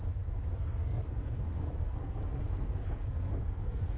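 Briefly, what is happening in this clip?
Loud, steady wind rumble on a handlebar-mounted camera's microphone as the bicycle rides in a racing pack.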